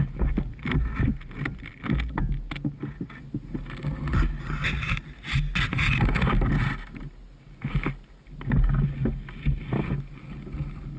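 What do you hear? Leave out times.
Footsteps crunching and rustling through dry grass, twigs and brush, with clothing and gear brushing close to the camera.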